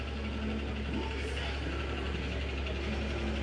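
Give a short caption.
An engine runs steadily with a low hum, with voices in the background.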